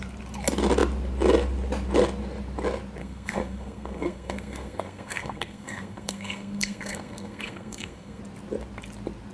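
A Doritos tortilla chip being bitten and chewed with the mouth close to the microphone: a series of crisp crunches, every half second or so at first, growing fainter and sparser after about five seconds.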